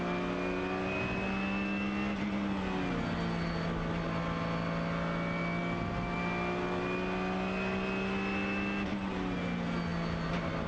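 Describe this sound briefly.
Porsche 997 GT3 Cup's naturally aspirated flat-six race engine at full throttle, heard from inside the cockpit.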